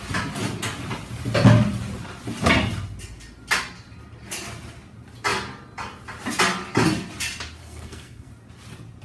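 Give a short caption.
Cardboard packaging and grill parts being handled and unpacked: irregular rustles, scrapes and bumps.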